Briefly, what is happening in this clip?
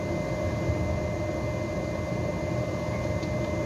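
Two coupled locomotives, a diesel and an electric, standing and running steadily with a hum and a thin high whine.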